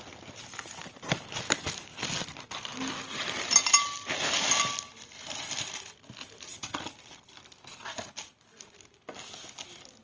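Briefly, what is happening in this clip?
Plastic candy packaging and cellophane candy wrappers crinkling as they are handled by hand.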